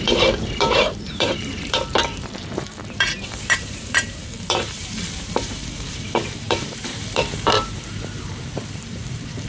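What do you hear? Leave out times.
Metal spatula scraping and tapping against a large metal wok as diced pork fries with a light sizzle.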